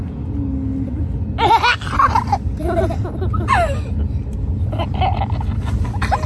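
A young child laughing and squealing in high, pitch-bending cries, loudest about one and a half seconds in, with more giggling near the end. A steady low rumble runs underneath.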